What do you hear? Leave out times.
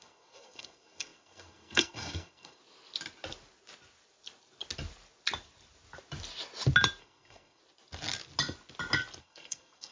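Close-miked eating sounds: chewing and mouth sounds, with irregular clicks and taps of chopsticks and spoons against ceramic bowls and a pot.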